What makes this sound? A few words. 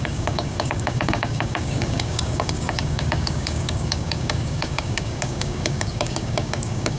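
clicking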